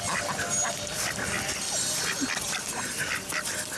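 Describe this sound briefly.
Ducks quacking, many short calls in quick succession.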